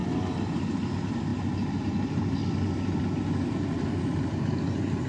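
Rice combine harvester's engine running steadily, a continuous, even mechanical drone.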